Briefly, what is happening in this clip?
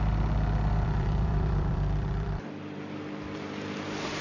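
Single-engine light propeller plane's engine running, loud and close with a heavy low rumble.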